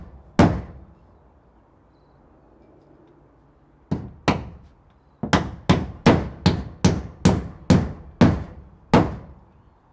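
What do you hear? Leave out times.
Hammer blows driving nails into plywood siding on a timber-framed wall.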